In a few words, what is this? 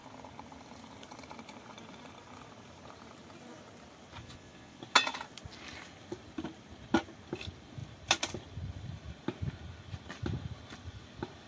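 pots and pans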